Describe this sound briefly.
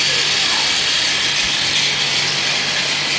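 Battery-powered toy train's small motor and gears whirring steadily as it runs along plastic track.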